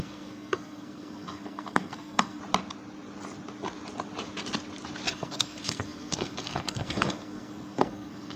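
Cardboard toy box being opened by hand and a hard plastic toy duck taken out of its plastic wrapping: scattered clicks, taps and rustling, thickest about six and a half seconds in, over a steady low hum.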